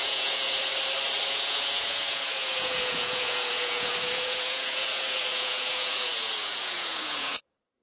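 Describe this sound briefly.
Angle grinder running at steady speed with a high whine, its disc working on a steel hammer head held in a vise.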